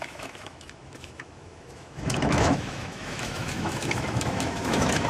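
A sectional garage door starts to move with a sudden thump about two and a half seconds in. It then runs along its tracks with a steady rumble and rapid rattling clicks, its edge passing along newly fitted vinyl weather-stripping.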